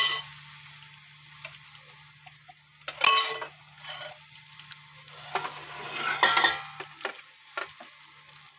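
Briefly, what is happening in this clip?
A spoon stirring thick curry gravy in a pan, scraping and clinking against the pan in about five separate strokes over a faint steady low hum.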